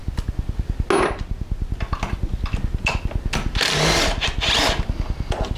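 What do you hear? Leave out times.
Cordless power tool spinning a socket in about ten short bursts, loosening tight 8 mm valve-cover bolts on a 4.6-litre V8, with sharp clicks between bursts.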